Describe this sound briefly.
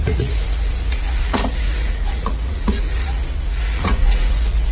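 Raw potato slices being set down one by one onto a ridged nonstick grill pan.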